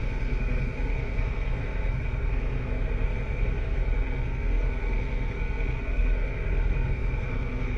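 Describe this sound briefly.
BMW F800GS parallel-twin engine idling steadily.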